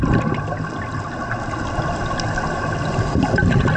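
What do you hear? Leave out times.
Scuba regulator breathing heard underwater.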